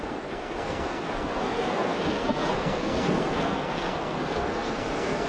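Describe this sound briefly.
Rushing water of river rapids around a kayak, growing steadily louder as the boat runs into whitewater, with a few short sharp knocks along the way.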